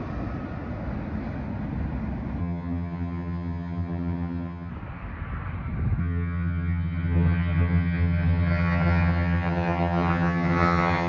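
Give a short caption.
Twin-engine jet airliner on final approach passing low overhead: its engine whine grows louder.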